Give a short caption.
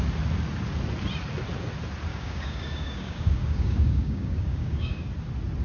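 Low engine rumble inside a car with a few sharp knocks.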